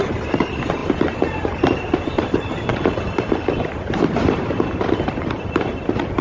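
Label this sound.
fireworks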